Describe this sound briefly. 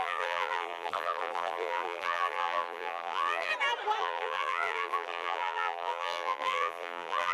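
A group of women quarrelling, shouting over one another at once in a loud, unbroken tangle of overlapping voices.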